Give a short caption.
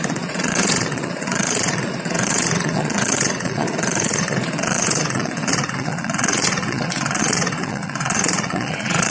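Small twin-roller crushing machine running, its geared rollers turning over a yellow mash.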